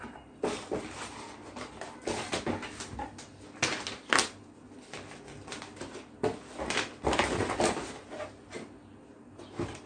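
Cardboard box and plastic packaging being handled and rummaged through: irregular rustles and light knocks.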